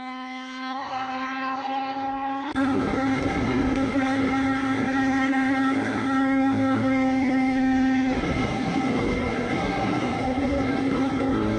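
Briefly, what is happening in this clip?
RC racing boat's OBR engine running steadily at a high pitch under throttle.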